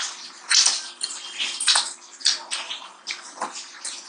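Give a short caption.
Close-miked eating sounds of someone eating rice with chana dal and mutton by hand: wet chewing and lip smacks, with soft squelches of fingers in the rice.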